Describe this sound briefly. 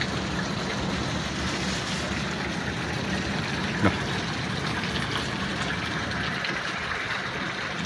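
Hail mixed with rain falling heavily in a steady, even hiss.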